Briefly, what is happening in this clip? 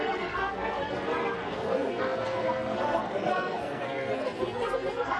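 Crowd chatter: many voices talking over one another in a busy indoor hall.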